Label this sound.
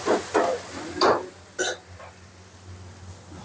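wok frying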